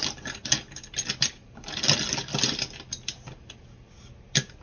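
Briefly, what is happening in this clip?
Packaged cosmetics and nail tools being rummaged through in a cardboard box.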